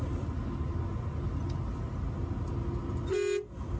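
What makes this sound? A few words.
truck horn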